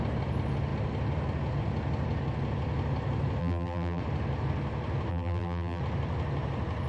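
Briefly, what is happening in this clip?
Cummins ISL9 inline-six diesel of a NABI 416.15 transit bus, heard on board, running steadily.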